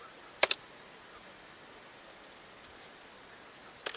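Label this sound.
click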